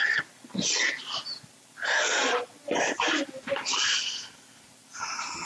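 A man's breathy, whispered vocal sounds: several short puffs of breath roughly a second apart, then a brief silence near the end.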